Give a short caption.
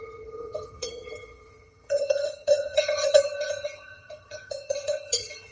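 Large brass cowbells on the leather collars of grazing cows clanging irregularly as the cows move their heads. At least two bells of slightly different pitch ring over each other.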